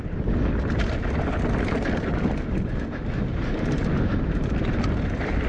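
Wind buffeting a GoPro's microphone on a fast mountain bike descent, over the noise of knobby tyres rolling on a dirt and rock trail, with many short clicks and rattles from the bike and loose stones.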